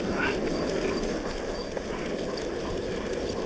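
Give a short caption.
Longboard wheels rolling fast on asphalt, a steady rumbling roar mixed with wind on the microphone.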